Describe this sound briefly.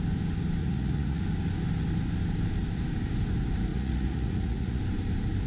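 A Suzuki outboard motor pushes a center-console boat at planing speed with a steady drone. Wind and water rush past at the same time.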